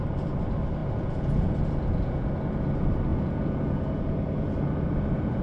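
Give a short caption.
Mercedes-Benz O 530 G Citaro articulated bus with its diesel engine running steadily, with a few short knocks or rattles spread through.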